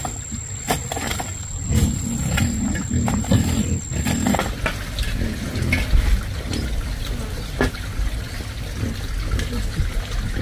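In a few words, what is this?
digging tool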